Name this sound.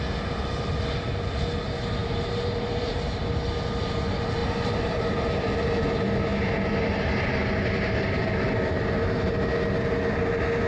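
jet engine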